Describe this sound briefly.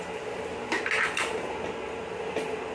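Several sharp clicks and light knocks, about six in all and coming in small clusters, from hands handling the equipment, over a steady low hum.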